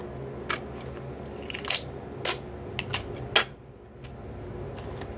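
Paper crackling under the hands as a small stuffed paper doll pillow is folded and handled: a handful of short, sharp crackles, the loudest about three seconds in, then quieter.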